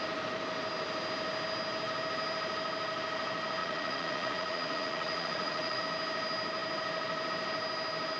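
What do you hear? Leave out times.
Helicopter in flight heard from inside the cabin: a steady engine and rotor noise with a constant high whine, unchanging throughout.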